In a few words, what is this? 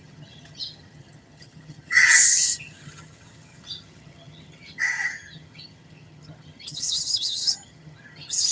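crow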